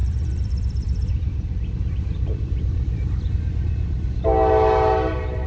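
Diesel freight locomotive's air horn giving one short blast of about a second, a chord of several tones, about four seconds in, over a steady low rumble.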